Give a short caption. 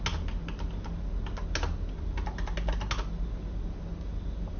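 Computer keyboard typing: faint, irregular key clicks in quick runs with short pauses.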